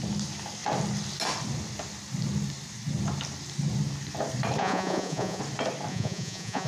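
Cashews and raisins frying in ghee in a metal kadai, sizzling steadily, while a metal ladle stirs them and scrapes and clinks against the pan several times.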